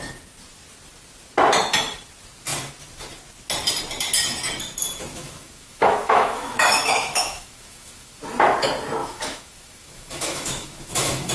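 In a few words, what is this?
dishes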